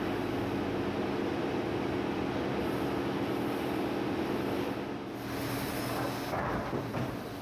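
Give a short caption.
A forklift's engine running steadily at constant speed.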